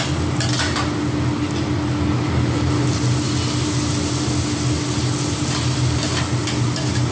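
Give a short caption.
Two metal spatulas clicking and scraping on a steel flat-top griddle as onions and green peppers are stir-fried, the food sizzling under them. A steady low hum runs underneath.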